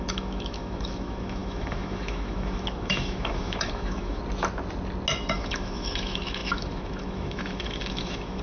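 Eating at the table: a fork tapping and scraping a plate now and then between mouthfuls, with chewing of mac and cheese. The sharpest clink comes a little past halfway, over a faint steady hum.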